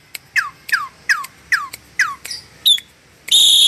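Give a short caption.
Javan pied starling calling loudly.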